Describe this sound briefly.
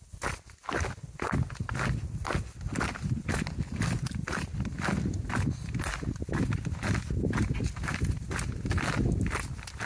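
Footsteps of a person walking at a steady, even pace on a gritty concrete path.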